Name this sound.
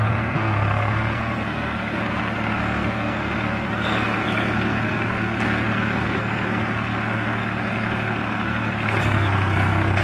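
tractor engine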